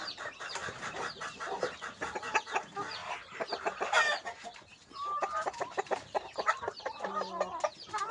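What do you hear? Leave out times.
Several domestic hens clucking and calling continuously, with a few sharp, louder knocks mixed in.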